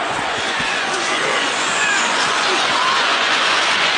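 Football stadium crowd noise, a steady din of many voices that grows a little louder toward the end, with a few faint single voices heard over it.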